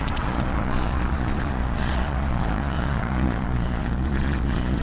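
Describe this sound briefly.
Steady, loud rumble of wind buffeting a bike-mounted camera's microphone as a road bike is ridden at race speed.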